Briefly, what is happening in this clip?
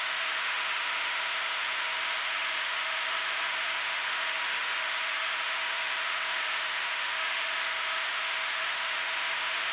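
HobbyZone Super Cub's electric motor and propeller running at a steady cruise throttle, heard from a camera on the airframe. A constant whine of several steady tones sits over a loud rush of air and propeller.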